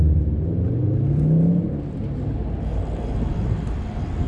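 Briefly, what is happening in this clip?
City traffic heard from a moving bicycle over a steady rumble of wind and road noise.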